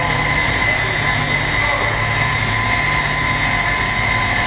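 Steady drone of heavy machinery: a low hum with a constant high whine over an even noise that neither rises nor falls.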